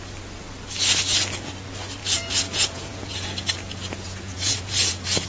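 Small bristle brush scrubbing a round plate from an electric motor's end bell in short, quick scratchy strokes. The strokes start about a second in and come in bursts, fastest near the end.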